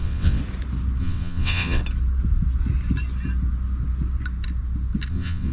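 Light metallic clicks and taps as tent pegs are handled and set at the corner of a ground sheet, a small cluster about one and a half seconds in and several more near the end, over a steady low rumble.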